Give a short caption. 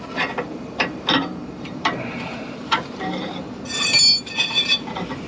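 Long ball-end hex key clinking and tapping against metal under the car as a bolt is worked up into the oil pan rail: irregular clicks and knocks.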